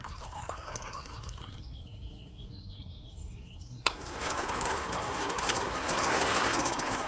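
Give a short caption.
Water poured from a small bucket into a miniature concrete mixer's drum.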